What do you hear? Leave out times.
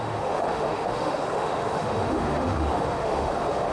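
Shallow rocky creek trickling and babbling steadily over stones and gravel.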